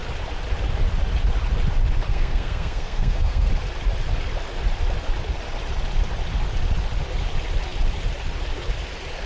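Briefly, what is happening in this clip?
Small garden waterfall pouring into a koi pond, a steady splashing trickle, with strong wind buffeting the microphone in uneven gusts.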